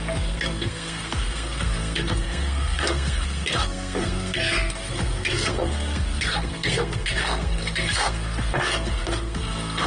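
Spatula scraping and stirring sliced red chilies and shallots as they sizzle in oil in a wok, with repeated short scrapes against the pan over a steady frying hiss.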